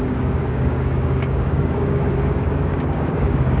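Steady low rumble of a moving car heard from inside its cabin, with a faint even hum running through it.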